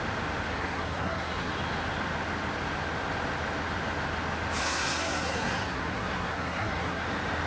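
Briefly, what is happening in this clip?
JR East 701-series electric train pulling away from the platform with a steady running hum.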